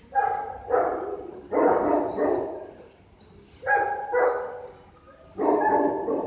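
A Great Pyrenees barking repeatedly, about six barks in loose pairs with short pauses between them, each bark trailing off in the echo of a concrete hall.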